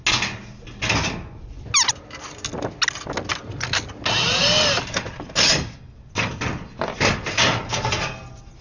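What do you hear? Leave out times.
A cordless drill/driver whirring in short runs as it backs screws out of a gas stove-oven's sheet-metal casing. Metal clanks and rattles come from the panels being worked loose and pulled off.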